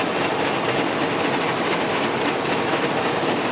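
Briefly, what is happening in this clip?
Vertical milling machine running steadily as a dovetail cutter mills a slot in a fluoroplastic (PTFE) block: an even mechanical hum and rattle from the spindle drive.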